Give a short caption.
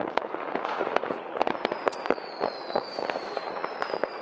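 Many consumer fireworks and firecrackers going off at once: a dense, continuous crackle of bangs and pops.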